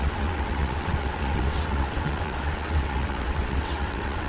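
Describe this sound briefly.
Reed calligraphy pen scratching on paper in short strokes, a handful of brief scratches spread through, over a steady low background rumble.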